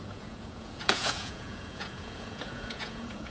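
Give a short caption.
Small steel parts of a micro lathe's tailstock being assembled by hand: irregular metal clinks, clicks and short scrapes as keeper plates and screws are fitted and tightened with a hex key.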